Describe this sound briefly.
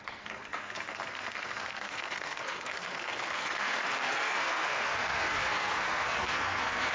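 Audience applauding in a hall.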